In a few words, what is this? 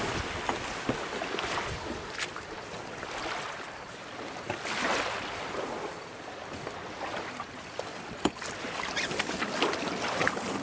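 waves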